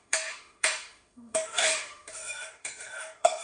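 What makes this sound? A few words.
spoon and pot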